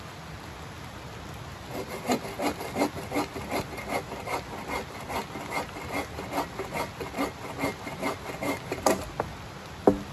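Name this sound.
hand saw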